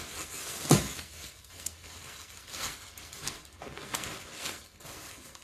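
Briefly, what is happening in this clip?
Packaging crinkling and rustling as new pillows are unwrapped and handled.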